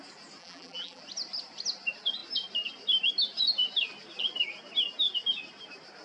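Male Eurasian blackcap singing one rapid, varied warbling phrase of about five seconds, starting about a second in. A steady high-pitched hiss runs underneath.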